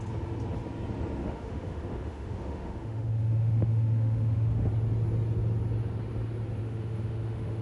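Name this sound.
boat engine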